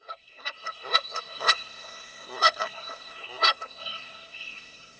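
Geese honking: a run of about eight loud honks over the first four seconds, thinning out to faint calls near the end.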